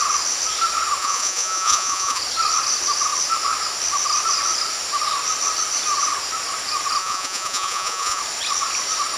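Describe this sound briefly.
Forest insect chorus: high trills in short repeated bursts.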